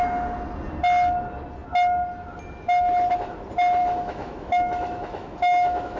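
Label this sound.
crossing bell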